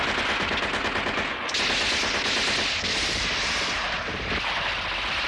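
Sustained automatic gunfire from several submachine guns, rapid shots running into one another, getting louder about one and a half seconds in.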